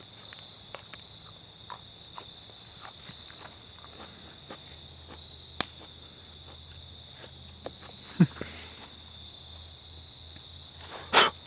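Insects trilling in an evening chorus, a steady high-pitched note throughout. Scattered small clicks and knocks from handling, a thump about eight and a half seconds in, and a louder short rustle near the end.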